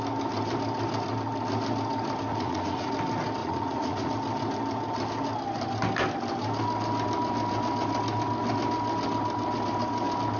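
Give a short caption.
Brother Innov-is 200 computerized sewing machine running steadily as it sews a programmed stitch pattern, its motor giving a steady whine.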